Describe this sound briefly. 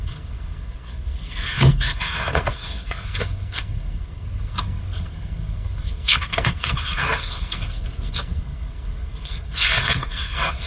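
Paper pages of a photo book being turned by hand.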